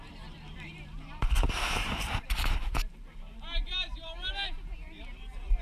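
A quick cluster of sharp pops or knocks with a brief rush of noise between them, about one to two and a half seconds in, with voices in the background afterwards.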